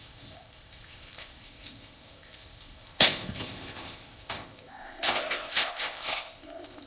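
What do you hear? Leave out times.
Dishes being washed by hand at a kitchen sink: ceramic plates and cutlery clinking and clattering in irregular short bursts, with the tap running.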